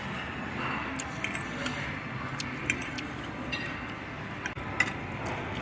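Metal fork clinking against a ceramic dinner plate, a handful of sharp clicks spread over several seconds, over steady restaurant room noise.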